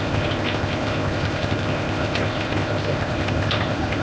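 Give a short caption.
A steady, even hum with several faint fixed tones in it, under scattered sharp light clicks and taps from eating crab by hand at the table.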